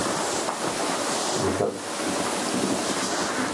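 Loud, steady rustling and rubbing noise on a handheld microphone as it is handled.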